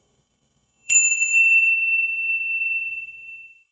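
A single high, bell-like ding, struck once about a second in, that rings out and fades away over about two and a half seconds.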